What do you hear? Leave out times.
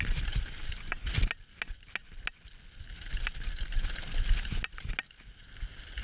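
Mountain bike riding fast down a gravel trail: steady tyre rumble over the loose surface and wind noise on the microphone, broken by frequent sharp clicks and knocks as the bike hits stones and roots.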